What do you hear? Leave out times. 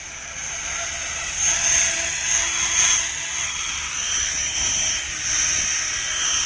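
Radio-controlled helicopter in flight, a steady high whine over the rushing of the rotor blades, louder in swells as it manoeuvres low.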